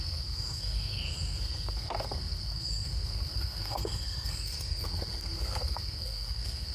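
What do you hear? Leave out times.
Steady high-pitched insect drone.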